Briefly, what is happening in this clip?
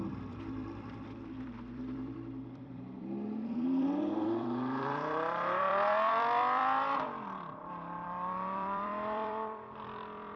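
Audi R8's 5.2-litre V10 engine, first at low revs with its pitch rising and falling a few times.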